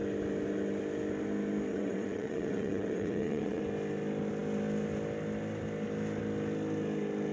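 Motorboat engine running at a steady, unchanging pitch while the boat is underway.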